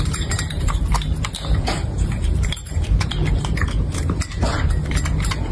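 Cats eating: a dense, irregular run of chewing and lapping clicks from a cat feeding at a plate, with a kitten meowing about three and a half seconds in.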